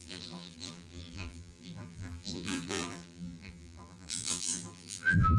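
Scattered light clicks and taps as a cat grapples with a wand toy's lure on a wooden floor: claws and the toy scraping and knocking on the boards. A few sharper clicks come about four seconds in, and near the end there is a louder thump with a brief high squeak.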